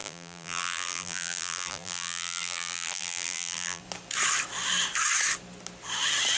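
Small DC gear motors in Tamiya geared motor boxes whirring as the robots drive, starting and stopping in about four bursts of one to two seconds each, with a few faint clicks between them.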